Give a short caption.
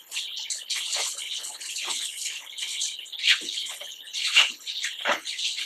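Bath tap running in a steady stream while hair is rinsed under it by hand, with irregular splashing as the water hits the head and hands.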